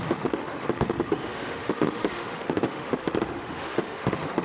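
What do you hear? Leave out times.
Aerial fireworks display firing without pause.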